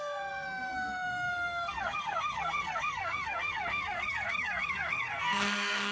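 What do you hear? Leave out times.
Several fire trucks' sirens sounding at once: slow rising and falling wails overlap a fast yelp.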